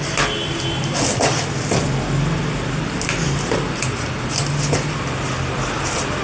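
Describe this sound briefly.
A dog pawing and biting at a cardboard box, with irregular scraping, rustling and small tearing sounds of the cardboard.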